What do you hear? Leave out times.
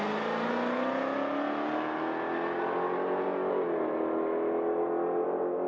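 Camaro F-body drag car's stroker engine.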